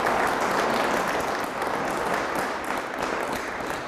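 Audience applauding, a dense steady patter of many hands that eases slightly toward the end.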